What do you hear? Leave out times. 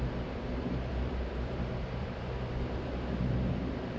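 A steady, low engine-like drone with street noise, holding an even level throughout.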